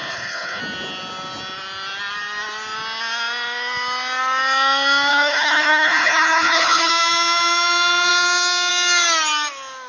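HPI Baja 1/5-scale RC car's two-stroke petrol engine running flat out on a speed run. Its pitch climbs steadily and it grows louder as it approaches, then the pitch drops sharply as it goes by near the end.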